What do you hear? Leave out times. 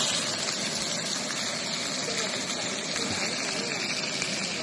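Meat and fried rice sizzling on a camp-stove griddle and pan: a steady hiss.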